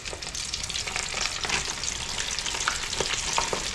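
Hot oil in a cooking pot bubbling and crackling steadily around breaded bullfrog legs as they deep-fry.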